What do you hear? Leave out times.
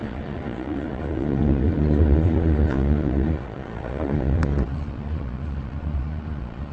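Low rumble of a moving passenger train, heard from inside the carriage.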